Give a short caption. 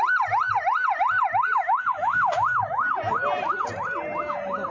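Ambulance siren on a fast yelp, its tone warbling rapidly up and down.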